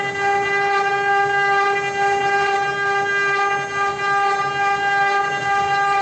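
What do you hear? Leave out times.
Multi-spindle CNC wood router running, its spindles giving a steady high-pitched whine over the rough noise of the cutters carving relief patterns into wooden panels.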